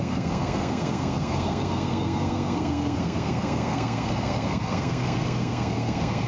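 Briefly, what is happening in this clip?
2018 KTM 790 Duke's 799 cc parallel-twin engine revving up and easing off again and again while riding, heard from onboard with steady wind noise.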